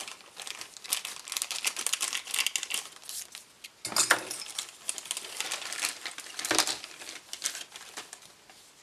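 Clear plastic packaging crinkling and rustling as it is cut open with scissors and pulled off a toy dress-form mannequin, with two louder crackles about three and a half and six and a half seconds in.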